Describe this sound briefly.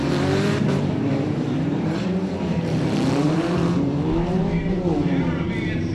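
Several old street-car engines revving hard and dropping back again and again as a field of battered cars races and shoves across a muddy dirt track.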